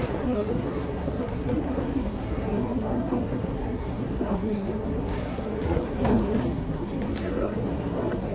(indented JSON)
{
  "title": "hall 4 aeroport de marignane marseille",
  "latitude": "43.45",
  "longitude": "5.22",
  "altitude": "6",
  "timezone": "Europe/Berlin"
}